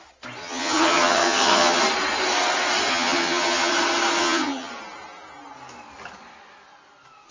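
Wet/dry shop vacuum switched on for about four seconds, its motor running loud with a steady hum as it sucks through the toilet, then switched off and winding down with a falling whine. The suction is an attempt to pull out an object lodged sideways in the toilet's trap.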